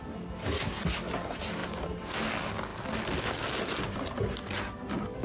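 Cardboard box flaps being folded open and a clear plastic packaging bag crinkling in irregular bursts as it is lifted out, with a sharp knock near the end.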